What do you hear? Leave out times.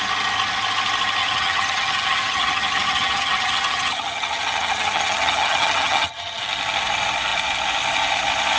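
Milling machine running.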